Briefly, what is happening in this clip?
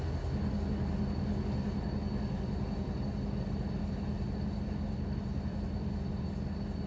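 Idling diesel engine of BNSF locomotive 7876, running steadily with a faint high whine over its low drone.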